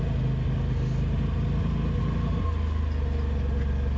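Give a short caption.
Polaris RZR Pro XP side-by-side's engine running in a steady drone.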